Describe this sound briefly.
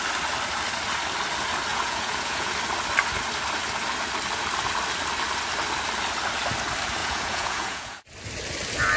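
Steady outdoor background hiss with three short animal calls.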